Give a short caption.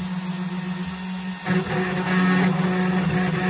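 Comgrow Robo desktop CNC router engraving wood: the spindle runs with a steady hum while the stepper motors move the engraving bit, on a light first pass of 0.25 mm that just scratches the surface.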